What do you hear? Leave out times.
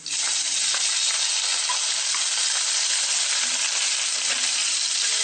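Cashews and cumin seeds frying in hot oil in a non-stick kadai: a low sizzle with a wooden spoon tapping and scraping the pan.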